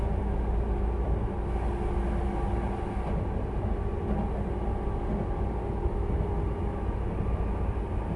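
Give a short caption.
Interior running sound of a Tobu 10030-series electric train, recorded in a field-chopper-controlled motor car: a steady rumble of wheels on rail with the hum of the traction motors and gears.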